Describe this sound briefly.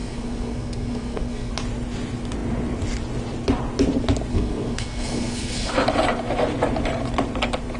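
Plastic LEGO Technic parts clicking and knocking as they are handled and fitted together, a run of irregular sharp clicks and rattles over a steady low hum.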